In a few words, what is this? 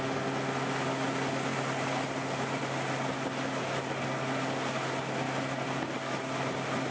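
boat engine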